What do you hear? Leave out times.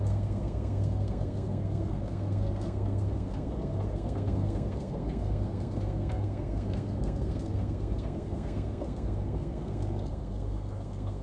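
Ambient mix of a washing machine, shower water and rain: a steady rush of running water over a low hum, with faint scattered drips.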